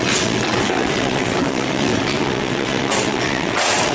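1988 KONE traction elevator car travelling: a steady low rumble with scattered light clicks. A short, loud rush of noise comes just before the end as the car arrives at the landing.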